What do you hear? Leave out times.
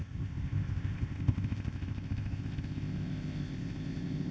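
Honda Transalp XL750's parallel-twin engine running as the motorcycle is ridden off-road, its pitch rising and falling with the throttle. A few sharp knocks come from the bike over rough ground.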